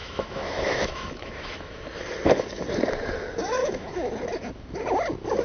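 A soft-sided tackle bag being unzipped and rummaged through: irregular rustling and scraping, with a sharp click about two seconds in.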